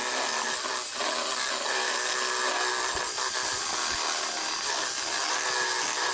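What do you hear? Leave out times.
Electric hand mixer running steadily, its beaters whipping egg whites in a stainless steel bowl toward stiff peaks for a meringue.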